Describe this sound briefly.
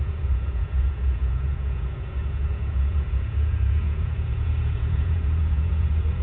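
Steady low rumble of road traffic, with no sudden events standing out.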